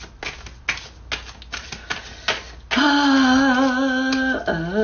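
A tarot deck being shuffled by hand, a quick run of card clicks and flicks for about three seconds. Then a woman's voice holds one long wavering note, dipping near the end.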